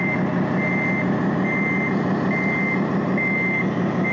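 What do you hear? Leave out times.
Reversing beeper and diesel engine sound from a radio-controlled model truck's sound module.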